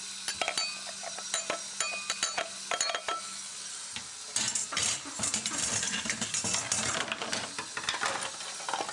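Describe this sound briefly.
Household noise.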